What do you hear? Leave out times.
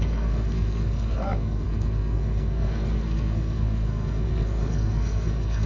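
A 250 hp outboard motor running steadily with a constant low rumble, along with wind and water noise on the boat.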